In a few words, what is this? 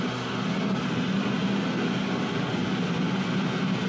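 hum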